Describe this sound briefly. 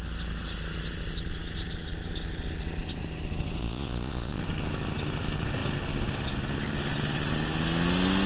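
Quicksilver MX ultralight's two-stroke engine and propeller running as the floatplane skims across the water.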